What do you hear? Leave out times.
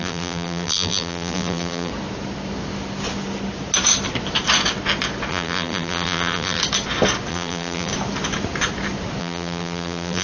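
Broken porcelain fragments of a Lladró figurine clicking and scraping against each other as they are test-fitted by hand in a dry build, before any glue. Scattered sharp clicks.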